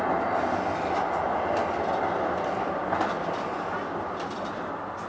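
Munich P-type tram running on its rails, heard from inside the car: a steady rolling rumble with occasional clicks. It grows gradually quieter, and a few faint high squeaks come in the second half.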